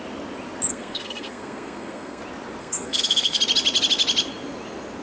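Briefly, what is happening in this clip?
Silver gulls calling.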